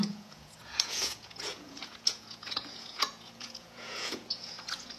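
Close-up eating sounds: soft scattered clicks and short wet mouth noises as a soup dumpling is eaten from a spoon.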